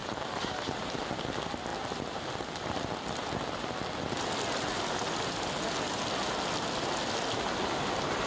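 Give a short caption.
Heavy rain falling in a steady hiss.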